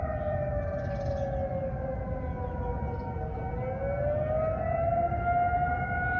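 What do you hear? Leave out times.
Several outdoor warning sirens sounding at once in a test of mixed Alert and Attack signals. One siren wails.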